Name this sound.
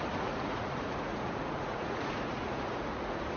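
rain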